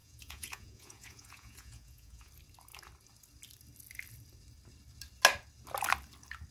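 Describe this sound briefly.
Hands rubbing and rinsing pieces of salt fish in a plastic basin of cold water: small wet splashes and drips.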